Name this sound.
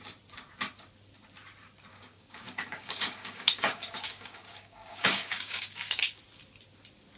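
cat flap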